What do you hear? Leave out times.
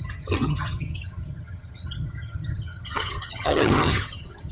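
A hooked fish thrashing and splashing at the water's surface while being played on a long fishing pole.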